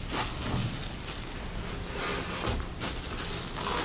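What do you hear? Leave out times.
Clear plastic sleeve on a new fishing rod rustling and crinkling as the rod is handled and unwrapped, with a few light knocks.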